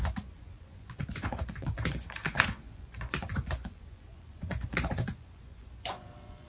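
Laptop keyboard typing in quick bursts of keystrokes with short pauses between them. The typing stops about five and a half seconds in, leaving one more tap and a faint steady tone.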